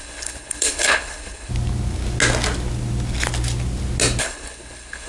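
Hand-held wire cutters snipping through the wired stems of artificial leather fern: three sharp snips about a second and a half apart, with a few faint ticks from handling between them.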